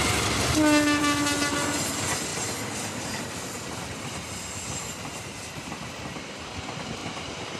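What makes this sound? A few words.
train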